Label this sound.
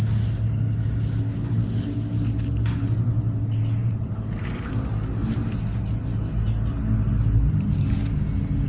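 rumble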